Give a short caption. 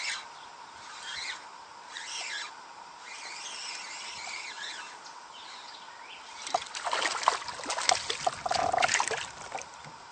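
Kayak paddle dipping into the water in an irregular run of short splashes and drips.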